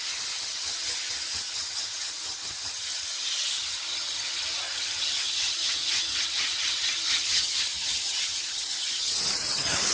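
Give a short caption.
Steam cleaner's handheld nozzle jetting steam onto a car floor mat.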